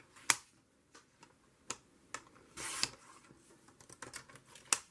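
Scissors cutting paper: a few sharp, separate snips spaced a second or more apart, the loudest about half a second in, with a longer cutting stroke about three seconds in.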